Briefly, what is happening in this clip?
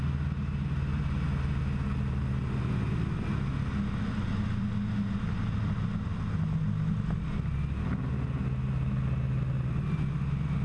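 Challenger II ultralight's engine and propeller droning steadily in cruising flight, the engine note shifting slightly a few times.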